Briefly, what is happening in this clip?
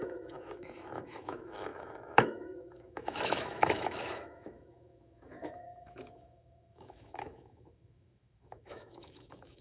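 Scattered clicks, knocks and rustling from hands handling a wire hamster cage and its plastic exercise wheel.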